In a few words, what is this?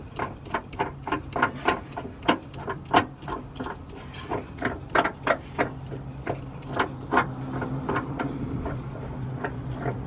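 bolt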